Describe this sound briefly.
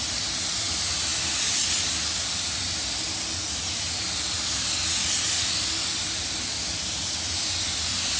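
Compressed-air paint spray gun hissing as it lays a wet coat of basecoat, the hiss swelling and fading regularly with each pass.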